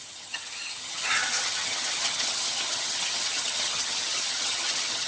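Pancakes sizzling in a hot frying pan: a steady frying hiss that picks up slightly about a second in.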